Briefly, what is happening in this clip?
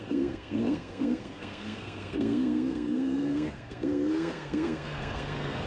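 Dirt bike engine revving up and down continuously as the throttle is worked through the trail.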